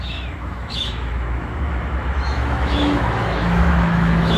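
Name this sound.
bird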